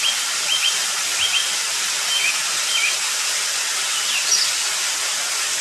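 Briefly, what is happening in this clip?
Steady rush of a small waterfall running over rock, with birds chirping in short, high calls again and again.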